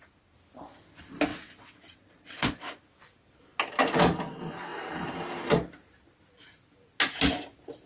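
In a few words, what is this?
CD tray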